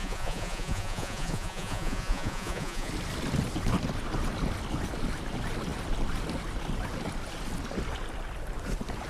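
Water rushing along a pedal kayak's hull as it moves at speed, with wind buffeting the microphone; it eases off a little near the end.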